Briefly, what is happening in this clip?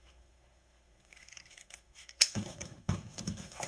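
Small scissors snipping through cereal-box cardboard with paper glued on it: a quick run of cuts, ending in a couple of sharp snips. After a short pause, a few knocks and rustles as cut cardboard pieces are set down on a wooden table.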